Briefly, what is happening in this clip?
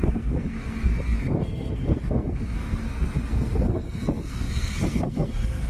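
Ride noise from inside a moving road vehicle: a steady low rumble of engine and road, with irregular gusts of wind buffeting the microphone.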